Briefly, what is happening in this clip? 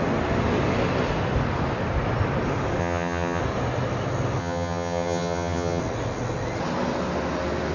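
Steady town traffic noise, with the engines of passing motor vehicles running.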